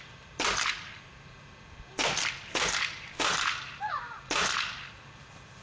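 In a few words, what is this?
paintball marker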